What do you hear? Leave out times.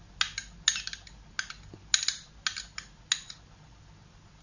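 A metal spoon clinking and scraping against a small glass dish as thick sauce is scraped out: a run of light, irregular clicks.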